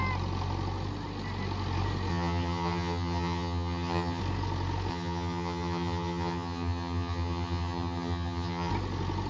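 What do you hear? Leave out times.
JCB 3DX Xtra backhoe loader's four-cylinder diesel engine running steadily with a low hum while the machine works in deep mud. The note drops briefly and picks up again a few times as the backhoe arm moves.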